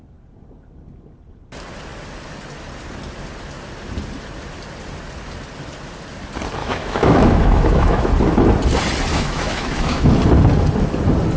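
Thunderstorm: steady heavy rain begins suddenly about two seconds in, then thunder builds and breaks loudly about seven seconds in, with more rolls of thunder after it.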